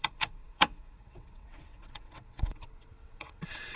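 A 5/32 hex key working a steel bolt in a window frame: a quick run of sharp metallic clicks in the first second, then scattered lighter ticks, a soft thump, and a short rustle near the end.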